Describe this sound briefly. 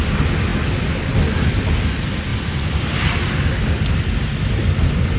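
Steady low rumble and hiss of a car driving through heavy rain, heard from inside the cabin: rain on the car and tyres on the wet road.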